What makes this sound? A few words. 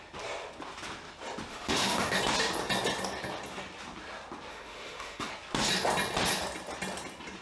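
punching bag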